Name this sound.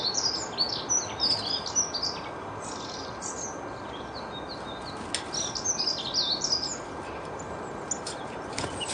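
songbird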